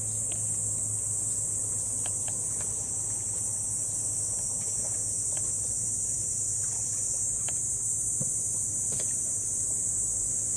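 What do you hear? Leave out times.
Steady high-pitched drone of an insect chorus, with a low hum beneath and a few faint clicks.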